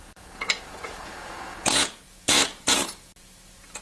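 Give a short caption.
Pneumatic air hammer fired in three short bursts close together, working a Briggs & Stratton 3.5 hp engine's flywheel loose while it is pried up. Light metallic clicks come between the bursts.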